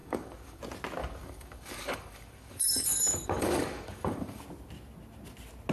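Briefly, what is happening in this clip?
Plastic body panels of a Peugeot Kisbee scooter being worked loose and lifted off by hand.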